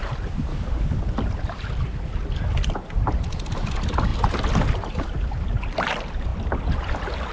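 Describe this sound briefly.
Wind rumbling on the microphone while choppy sea water slaps and splashes against a kayak hull.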